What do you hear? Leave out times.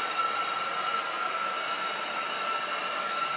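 Truck-mounted carpet-extraction wand pulling air and water up through its head as it is drawn over the carpet: a steady rushing hiss.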